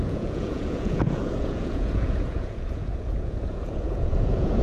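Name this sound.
ocean waves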